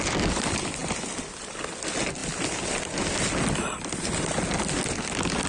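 Plastic bag crinkling and crackling close to the microphone as it is handled and pulled closed around a sleeper, starting suddenly and going on as a dense run of crackles.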